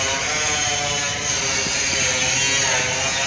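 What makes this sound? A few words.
motor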